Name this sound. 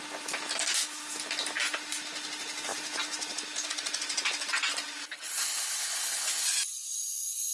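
hammer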